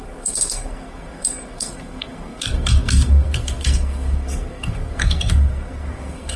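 Computer keyboard typing, faint: a few scattered clicks at first, then a quick run of keystrokes from about two seconds in, with a low rumble under them.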